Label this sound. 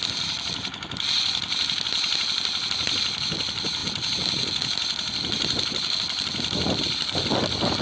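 arc welding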